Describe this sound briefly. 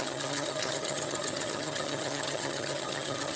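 Electric domestic sewing machine starting up and running steadily, sewing a seam with a fast, even stitching rhythm.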